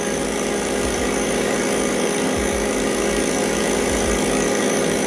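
Bosch injection pump test bench running steadily, driving an inline diesel injection pump at about 900 rpm pump speed under full load: a continuous mechanical hum and rattle of the bench drive and pump during a delivery-equality test.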